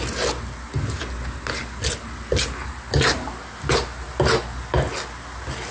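Metal spoon stirring and scraping a thick, wet mix of grated sweet corn and glutinous rice in a bowl: about eight uneven scrapes and clinks.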